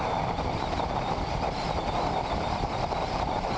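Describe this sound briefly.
Steady rush of wind and road noise over a Honda CBR600RR's inline-four engine at a constant cruising speed, heard from a camera mounted on the moving motorcycle.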